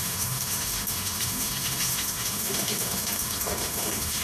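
A stream of water pouring into a fish pond, splashing steadily onto the surface as the pond refills.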